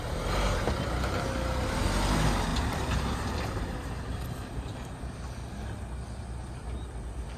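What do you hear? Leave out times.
Mahindra Thar driving off-road over rough dirt and rubble.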